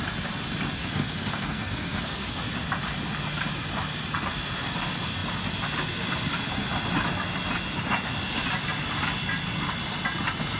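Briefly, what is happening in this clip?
CNR #2141, a 2-8-0 steam locomotive, rolling past with a steady loud hiss of escaping steam, scattered light clicks and clanks from the running gear, and a low rumble underneath.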